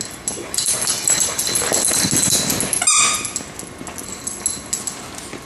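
Two dachshunds tussling over a plush toy: a short high-pitched squeak at the start and another about three seconds in, with rough scuffling noise between them.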